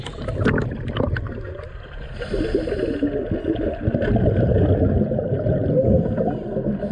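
Splashing as the camera crosses the sea surface, then muffled underwater bubbling and gurgling from scuba divers' exhaled air.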